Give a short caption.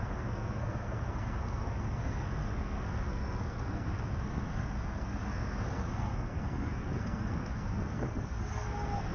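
Motorcycle riding through slow freeway traffic.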